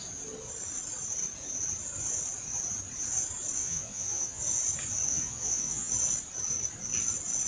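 A steady, high-pitched insect chorus, cricket-like, shrilling on and on with a slight pulsing in level.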